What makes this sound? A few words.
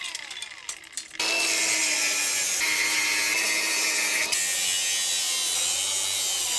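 angle grinder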